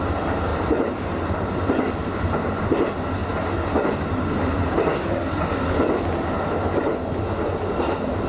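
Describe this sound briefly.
HB-E300 series hybrid railcar of the Resort Asunaro train running steadily along the track, with a constant low hum under the running noise.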